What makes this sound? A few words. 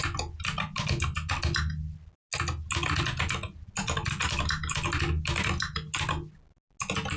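keyboard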